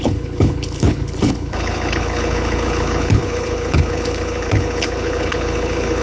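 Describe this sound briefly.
Car engine idling steadily.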